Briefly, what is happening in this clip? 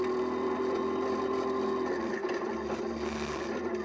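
Rally car's engine running hard at high revs, heard from inside the cabin, its pitch shifting a few times through the gears, over the rumble and rattle of gravel under the tyres.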